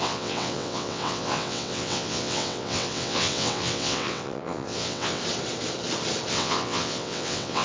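Thick screen paint being worked onto a wall in repeated short strokes: a steady scratchy rubbing of the paint applicator against the wall.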